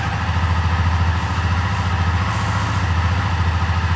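Honda CB250 Twister's single-cylinder engine idling steadily just after a cold start, warming up.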